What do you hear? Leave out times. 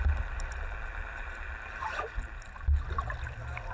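Muffled underwater sound through a submerged action camera, with scattered small knocks and clicks.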